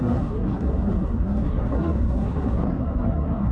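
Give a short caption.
Keihan limited express train running, heard from inside the passenger car: a steady low rumble of wheels and running gear, with a faint steady tone above it.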